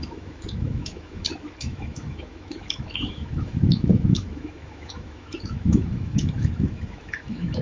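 Small clicks and soft squishy tearing as fingers pull apart a crisp fried egg on a stainless steel plate, with uneven low rumbling handling noise.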